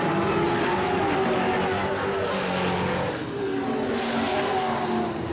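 Engines of several dirt-track race trucks running hard at once as the pack laps the oval. Their overlapping pitches keep sliding up and down as the trucks go through the turns and down the straights.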